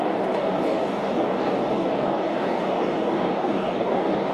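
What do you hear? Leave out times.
Cabin noise of an Airbus A321-211 taxiing: a steady rumble of the airliner rolling with its CFM56 engines at taxi power.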